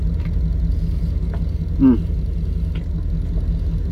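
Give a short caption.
Truck engine idling steadily, heard from inside the cab, under faint chewing sounds.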